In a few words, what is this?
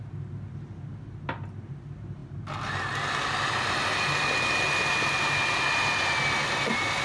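hand mixer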